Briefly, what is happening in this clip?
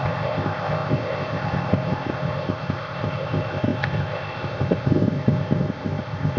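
Stephan UM25 cutter running at speed: a steady electric-motor hum and whirr of the spinning cutter, with frequent irregular light clicks and rattles.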